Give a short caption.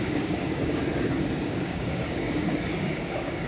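Freight train of empty flat wagons rolling past, a steady rumble and clatter of wheels on the rails with a few sharp clicks.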